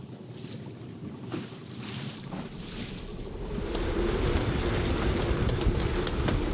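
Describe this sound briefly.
Strong wind buffeting the microphone over a choppy sea, with water washing around the boat.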